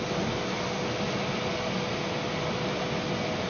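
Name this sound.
metro train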